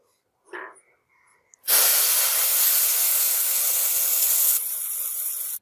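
A loud, steady hiss starting about one and a half seconds in and lasting about three seconds, fading a little before it cuts off suddenly. A second, shorter hiss from an aerosol spray can follows near the end.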